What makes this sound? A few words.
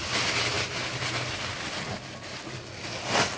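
plastic bag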